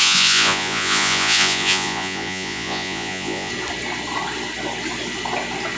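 Plastic food packets crinkling as they are handled, for about the first two seconds. Then steady running water from the aquarium.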